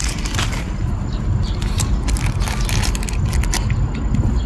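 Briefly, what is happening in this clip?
Pokémon card booster packs being opened and handled: foil wrappers crinkling and tearing, and cards sliding and tapping, in many short irregular crackles over a low steady hum.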